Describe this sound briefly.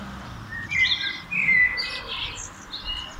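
Songbirds singing and chirping in short repeated phrases over faint background noise.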